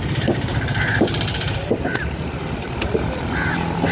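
A large knife chopping through a yellowfin trevally onto a wooden cutting block, three or four separate knocks, over a steady engine running in the background.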